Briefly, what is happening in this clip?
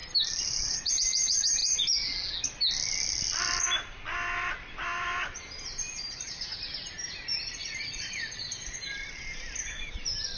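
A chorus of many small songbirds chirping and trilling densely and continuously.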